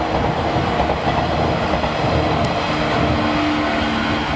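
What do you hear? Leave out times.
JR West 115 series DC electric multiple unit running past on the line: a steady rolling rumble of wheels on rail with a hum of several steady tones.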